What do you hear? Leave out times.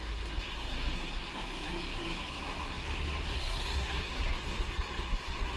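Go-kart engine running at racing speed, heard through a kart-mounted action camera with a heavy, steady low rumble.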